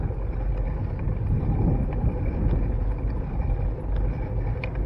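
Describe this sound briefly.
Mountain bike rolling along a paved trail, heard through a handlebar-mounted camera: a steady low rumble of tyre and wind noise that swells and eases, with scattered light ticks and rattles.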